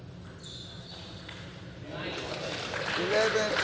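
Table tennis rally: the ball clicking off the table and bats, followed in the second half by spectators cheering and clapping, with a voice shouting about three seconds in as the point ends.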